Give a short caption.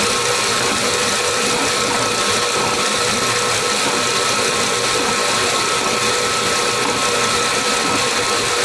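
A wrench working the bolt at the base of a shift lever on a T5 transmission, with irregular metal clicks and scrapes.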